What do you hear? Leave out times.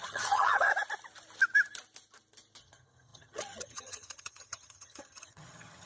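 Ducks quacking in a plastic kiddie pool, with splashing as a dog climbs out of the water.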